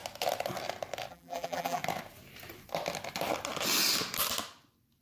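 Thin plastic deli-cup lid being pried off its container, crackling and creaking in short stretches, loudest about four seconds in.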